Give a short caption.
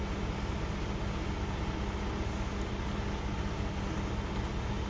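Skid steer engine running steadily while powering the concrete pump's hydraulics, with a few sharp metal clinks and knocks as the pump line is connected.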